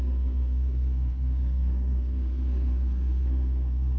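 Fishing boat's engines running steadily under way, a low, even drone, with the rush of water from the wake.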